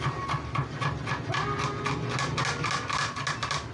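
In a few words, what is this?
knife chopping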